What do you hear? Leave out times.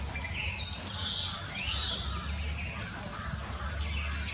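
Many birds chirping: short, high calls that overlap throughout, over a steady low rumble.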